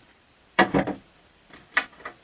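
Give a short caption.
Hands gripping and working the through-hull log paddle-wheel fitting: scattered clicks and knocks of handling.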